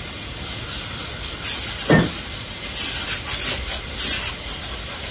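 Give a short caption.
Pen tip scratching across paper in many quick, irregular strokes, faint, as a dog is sketched rapidly.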